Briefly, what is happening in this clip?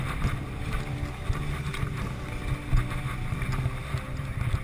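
Boots sliding and scraping down a steep snow slope in a standing glissade: a continuous rough rushing hiss with wind on the microphone and irregular knocks.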